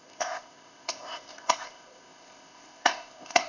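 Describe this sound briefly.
Light clinks of a ceramic plate as homemade pasta pieces are tipped and pushed off it into a pan of hot water, about eight short knocks spaced irregularly.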